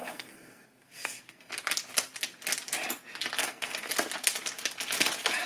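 Plastic wrapping around a tray of manju crinkling and crackling as it is handled, in rapid irregular crackles after a short lull about half a second in.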